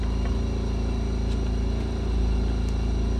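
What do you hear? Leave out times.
Small portable generator engine running steadily, a constant low hum under the room sound.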